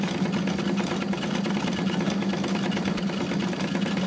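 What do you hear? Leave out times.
Wilesco D-20 miniature steam engine and its belt-driven toy shop machines running steadily: a fast, even mechanical clatter with a steady hum underneath.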